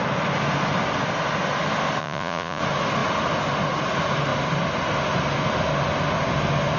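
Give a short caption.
A CLAAS Lexion 750 TT combine harvesting corn and a CLAAS Xerion tractor pulling a grain cart, their engines and the combine's threshing machinery making a loud, steady drone.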